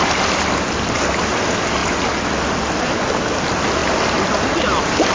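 River water flowing: a steady, even rushing noise.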